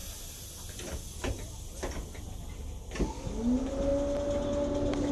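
Merseyrail Class 508 electric train starting to move: a few knocks, then about three seconds in, a motor whine rises in pitch and settles into a steady hum that grows louder as the train gets going.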